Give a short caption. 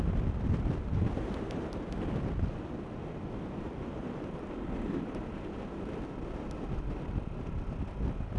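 Heavy wind buffeting on the microphone of a camera riding on a moving motorcycle: a steady, dense low rumble with road and vehicle noise underneath.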